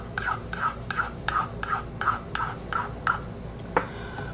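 Flat metal file rasping across a briar pipe's stummel in short, regular strokes, about three a second, shaping the wood before sanding. The strokes stop a little past halfway, followed by a single light click.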